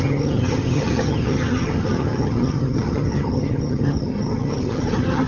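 Honeybees of an open hive colony buzzing: a faint, steady hum.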